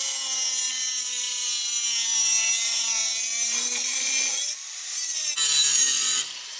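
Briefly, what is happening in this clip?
Corded angle grinder with a cut-off wheel cutting through a metal bar, its whine sagging slowly in pitch as the wheel bites.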